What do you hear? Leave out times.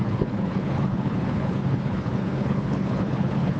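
Motor boat's engine running steadily under way: a loud, constant low drone over a steady hiss.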